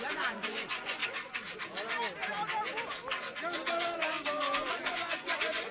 also Muka-Moonga is a regular at the pitch... you'll hear the sounds of the rattles from afar... when i pass she engages me in a dance... to the amusement of all around...
(muka-moonga is well known in the community, i enjoyed her dropping in at a number of our live broadcasts at Zongwe FM studio; she holds a lot of knowledge about Tonga culture, about the uses of local plants etc.)
Southern Province, Zambia, July 2018